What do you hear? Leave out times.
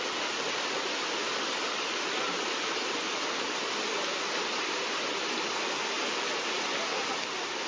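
Steady, even rushing noise with no break or change.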